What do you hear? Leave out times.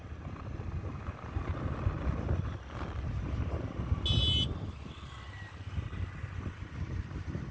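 A motorcycle or scooter running along a road.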